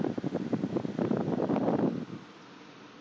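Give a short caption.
A car's air-conditioning fan runs steadily inside the cabin with a constant blowing hum.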